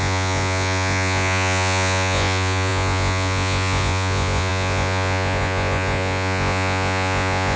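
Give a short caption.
Fire engine's engine idling.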